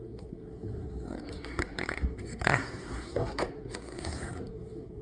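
A picture book's page being turned by hand: a few faint paper rustles and scrapes, between about one and a half and four and a half seconds in.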